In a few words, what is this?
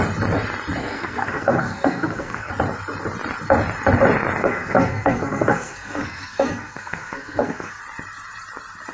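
spatula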